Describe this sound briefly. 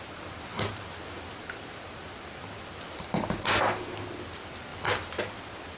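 Carving knife slicing finishing cuts from a wooden spoon.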